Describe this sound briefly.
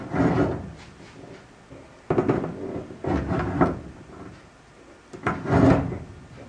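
Cowl vent lid of a 1948 Ford F1 being worked open and shut on its new seal.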